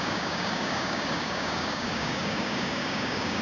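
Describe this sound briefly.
Floodwater rushing in white water over a dam spillway and down river rapids: a steady, loud rush of water.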